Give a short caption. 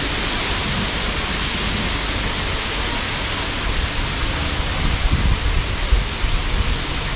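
Waterfall: a steady, loud rush of falling water.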